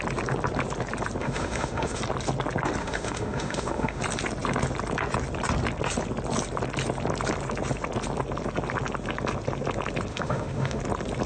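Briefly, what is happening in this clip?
Pot of chicken pochero stew simmering, bubbling steadily with a dense crackle of small pops.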